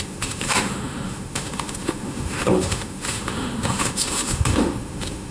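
Silver rounds in soft plastic coin sleeves being handled: faint crinkling of the plastic, with a few light clicks and taps.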